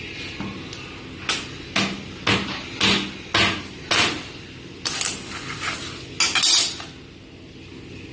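Kitchen knife chopping through cassava root onto a wooden cutting board: a run of sharp knocks, about two a second, starting about one and a half seconds in, then a few more, less regular, before they stop about six and a half seconds in.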